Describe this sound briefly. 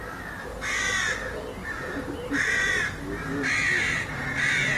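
Crows cawing over and over: short calls come at irregular intervals, often two or three close together.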